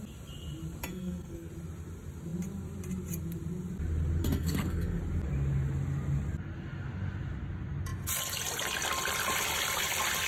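A few light clicks of metal tongs on a stainless steamer tray, then, about eight seconds in, a sudden loud sizzling as bakso-stuffed crackers go into hot oil in a wok and deep-fry.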